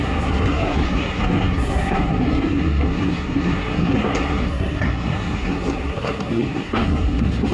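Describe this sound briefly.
Passenger carriage of a steam-hauled heritage train in motion: a steady running rumble with wheels clicking over rail joints and short wheel squeals.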